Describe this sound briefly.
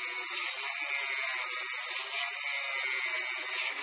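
Angle grinder cutting through expanded metal mesh, a loud steady grinding whine.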